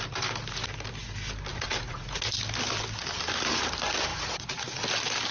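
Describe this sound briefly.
Bubble-wrap and plastic parcel packaging crumpling and tearing as it is unwrapped, a long run of irregular crinkles and rustles.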